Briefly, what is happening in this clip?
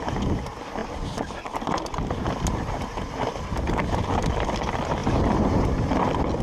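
Trek Slash 8 full-suspension mountain bike riding down a rocky trail: a steady rush of wind on the camera microphone over tyres rolling on loose stone, with frequent sharp knocks and rattles from the bike over the rocks.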